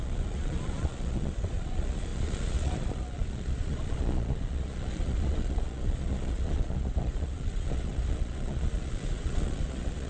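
Whitewater rushing around an inflatable raft running a river rapid, steady and loud, with heavy wind buffeting on the camera's microphone.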